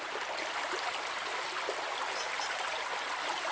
成功里, 埔里鎮, Nantou County - Upstream
stream, Upstream
Zoom H2n MS+XY
Nantou County, Taiwan, 20 April 2016